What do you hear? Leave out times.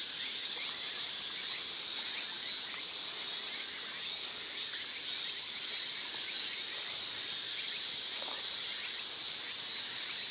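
A steady, high-pitched insect chorus, a continuous shrill hum that swells and fades a little.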